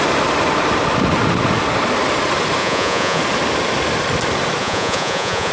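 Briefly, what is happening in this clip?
Kia Sorento SUV's engine idling steadily.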